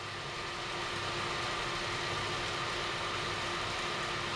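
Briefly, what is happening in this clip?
Ultrasonic cleaning tank running.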